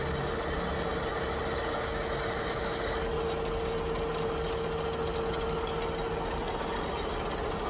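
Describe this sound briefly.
Mitsubishi manual lathe running under cut, plain-turning a long 60 mm steel shaft supported by a homemade follow rest with roller bearings: a steady machine drone with one constant high tone over cutting noise.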